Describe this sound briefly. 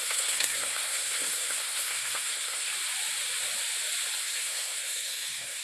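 Rice-flour chekkalu deep-frying in hot oil in an iron kadai.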